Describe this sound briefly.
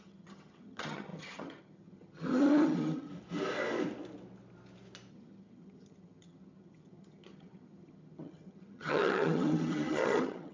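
Vintage Stanley No. 3 corrugated-bottom bench plane cutting shavings along the edge of a board in a vise.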